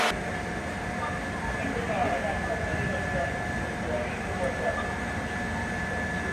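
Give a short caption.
Steady street noise with a constant machine hum carrying two steady tones.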